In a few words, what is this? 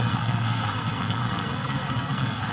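brazing torch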